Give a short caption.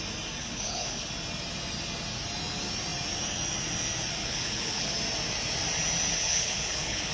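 Kolibri Hellfire quadcopter drone in flight, its motors and propellers giving a steady high whine whose pitch wavers up and down as it manoeuvres.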